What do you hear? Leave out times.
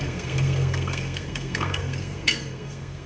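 Metal spoon clinking against a ceramic bowl of beaten eggs: a few irregular clinks.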